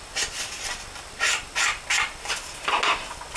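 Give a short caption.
Foam sponge being rubbed along the edges of a cardstock card to ink them.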